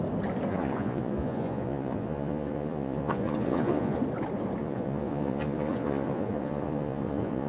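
Steady rushing of river water flowing over rocks, with a few light rustles and clicks from large leaves being handled close by.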